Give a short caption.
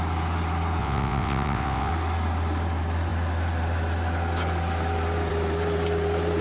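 Bobcat 773 skid steer loader's Kubota diesel engine running steadily at working speed as the machine drives about and pushes its bucket into dirt, a constant low drone with a steady higher tone over it.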